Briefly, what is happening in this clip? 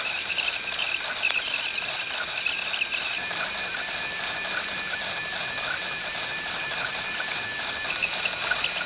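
Creality FDM 3D printer running in a sped-up time-lapse: steady fan hiss and whine with quick high chirping squeaks from the stepper motors as the print head moves.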